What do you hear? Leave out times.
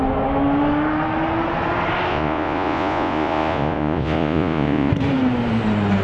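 Open-cockpit sports-prototype race car engine revving up and dropping back several times as the car accelerates and slows through a cone slalom, with a few sharp cracks between the revs.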